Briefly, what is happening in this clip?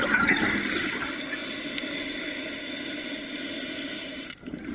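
Underwater ambient noise picked up by a camera in its waterproof housing.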